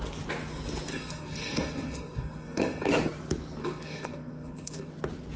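Soft squishing and small clicks as a ball of slime mixed with kinetic sand is worked by hand, then one louder thump a little after two and a half seconds in as it is put down on a wooden table.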